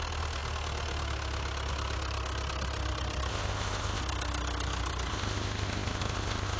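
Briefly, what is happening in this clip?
YuMZ-6 tractor's diesel engine running hard under load as it pulls a mounted plough through heavy, root-matted soil, getting louder as it comes close.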